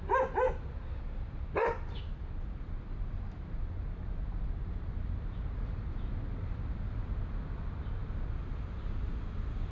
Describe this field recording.
Dog sounds, Traffic sound, sound of the birds, The plane flew through